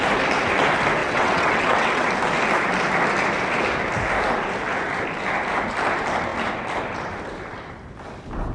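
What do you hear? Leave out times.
Audience applauding after a choral piece.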